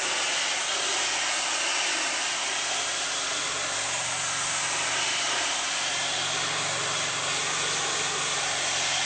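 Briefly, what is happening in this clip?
Greenworks Pro 2200 PSI electric pressure washer running steadily, its high-pressure jet spraying against vinyl siding, the pitch of the spray drifting slowly up and down as the wand moves.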